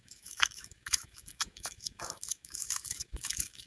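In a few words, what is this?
food preparation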